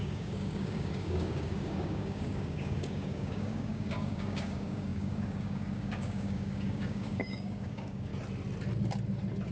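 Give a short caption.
Steady engine drone of heavy scrapyard machinery running, with a few sharp metallic clinks and knocks scattered through it.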